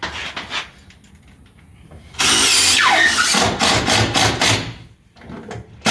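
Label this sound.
cordless drill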